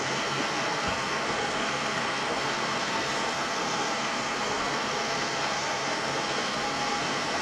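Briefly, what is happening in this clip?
LAV III armoured vehicle's diesel engine running steadily, heard from inside the driver's compartment.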